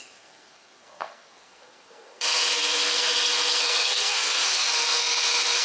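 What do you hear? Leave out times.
A handful of small metallic clicks from pliers working a steel wire.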